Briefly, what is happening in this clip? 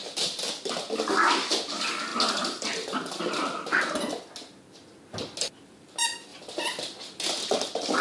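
Small puppy play-growling in repeated bouts, with short gaps between them, during a game of fetch.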